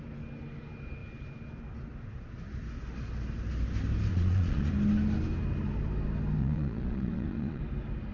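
Road traffic with a motor vehicle passing close by: its low engine rumble swells from about two and a half seconds in, is loudest around the middle, then slowly fades over the steady traffic hum.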